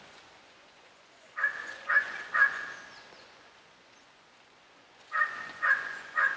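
Dholes (Asiatic wild dogs) giving short, high-pitched honking yelps: a run of three about one and a half seconds in, then a run of four near the end. These are the calls of a pack mobbing large prey.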